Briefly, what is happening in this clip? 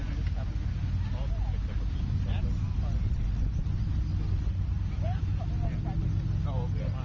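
A loud, steady low rumble with distant voices calling faintly over it.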